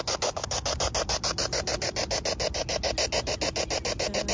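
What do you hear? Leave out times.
Spirit box sweeping through radio frequencies.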